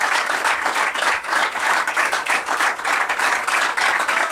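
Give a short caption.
Audience applauding steadily, a dense sustained round of clapping.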